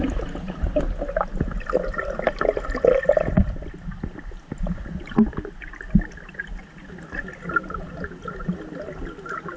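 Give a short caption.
Lake water sloshing and gurgling around the microphone.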